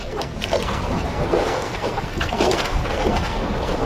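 Wind and water noise on a small fishing boat at sea, rising and falling unevenly, with wind buffeting the microphone.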